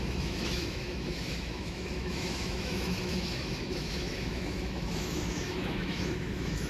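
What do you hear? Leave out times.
Loud, steady rumble of a freight train's covered hopper cars rolling past on steel wheels, with irregular clacking as the wheels cross rail joints.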